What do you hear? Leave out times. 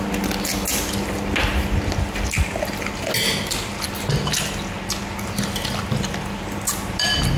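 Metal spoons and forks clinking and scraping against ceramic plates and a soup bowl as people eat, in irregular short taps, over a steady low hum.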